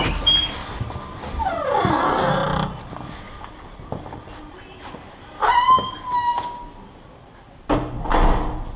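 A front door being handled: a loud knock as it is opened, a short squeal about five seconds in, and two sharp bangs about half a second apart near the end as it is pulled shut.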